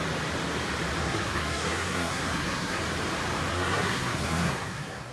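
Street traffic noise with a steady low engine hum, swelling briefly and then dropping away sharply near the end.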